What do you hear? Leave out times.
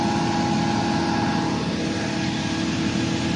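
Heavy truck engine running steadily.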